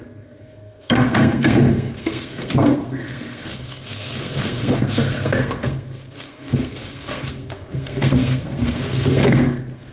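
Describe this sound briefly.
Plastic bags of frozen food rustling and a plastic food container knocking against the wire shelves of a refrigerator's freezer compartment as food is packed in, with a series of irregular sharp knocks and clicks.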